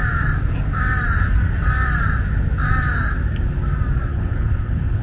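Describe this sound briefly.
Jungle crows (large-billed crows) cawing over and over in runs: the parent birds' alarm calls at a predator eating their fledgling. A steady low rumble runs underneath.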